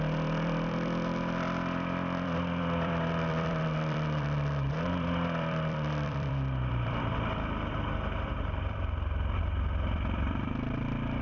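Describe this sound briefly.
Motorcycle engine heard onboard while lapping a tight track, its revs rising and falling over and over as it accelerates out of corners and backs off into the next.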